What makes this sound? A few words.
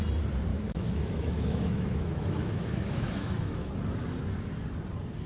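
road traffic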